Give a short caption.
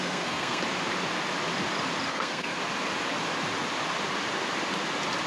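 Stream running steadily after rain, an even rushing of water.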